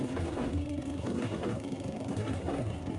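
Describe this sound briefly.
Ten-die tablet press machine running.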